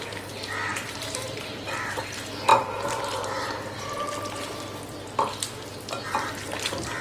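Hands squelching and kneading raw rooster pieces in a thick spice marinade in a glass bowl, a wet, crackly mixing noise. A couple of sharp knocks stand out partway through.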